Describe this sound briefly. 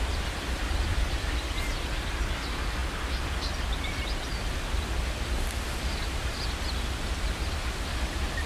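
Steady low rumble and hiss of open-air background noise, with small birds chirping now and then and a dove cooing.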